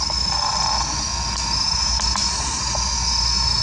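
Insects chirring steadily outdoors, a continuous high trill over a low rumble, with a few short clicks around the middle.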